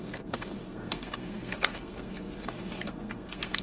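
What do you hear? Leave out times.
Paper and cardstock pages of a handmade junk journal being turned and handled: dry rustling and sliding of paper, with many small crisp ticks as the pages flip and settle.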